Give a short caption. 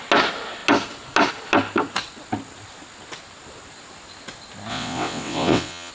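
A hammer striking a wooden plank, nailing it onto a post frame.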